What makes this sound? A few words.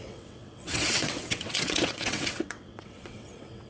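plastic bag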